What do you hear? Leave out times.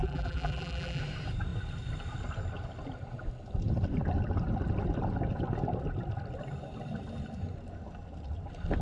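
Scuba divers' exhaled bubbles bubbling and gurgling, heard underwater.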